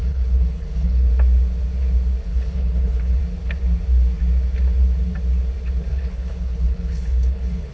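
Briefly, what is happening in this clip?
Steady low rumble of a sport-fishing boat's engine running, with a faint steady hum above it.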